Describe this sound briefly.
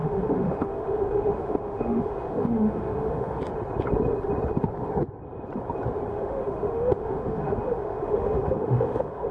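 Muffled underwater drone and sloshing picked up by the sealed microphone of a waterproof Nikon Coolpix AW100 held under the sea surface in shallow water, with two brief drops in level.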